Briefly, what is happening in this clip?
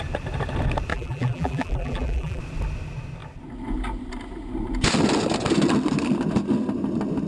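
Wind and water rushing over a microphone on a fast-moving boat, loud and noisy. The sound changes abruptly several times.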